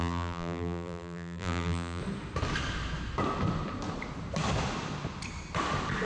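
Badminton doubles rally: rackets striking the shuttlecock about once a second, each sharp crack echoing briefly in a large hall.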